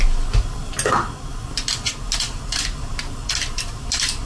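Metal garlic press and a metal spoon clicking and scraping as crushed garlic is squeezed out and scraped off the press into a pot. A quick run of sharp clicks and clinks, one with a brief ring about a second in.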